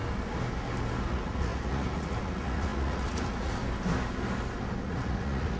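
Steady low hum of room noise, with faint soft handling sounds of a plastic cutter pressed into rolled gingerbread dough on a wooden table.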